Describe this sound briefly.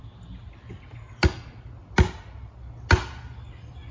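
A heavy wooden log used as a beater striking the back of a billhook to cleave a piece of wood on a chopping block.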